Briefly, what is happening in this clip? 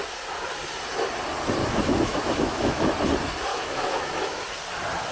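Pressure-washer jet spraying water onto a car's body panels, rinsing off wash foam.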